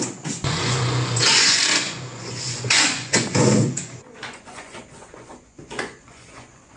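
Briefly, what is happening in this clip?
Packing tape pulled off a handheld tape dispenser again and again to seal cardboard boxes.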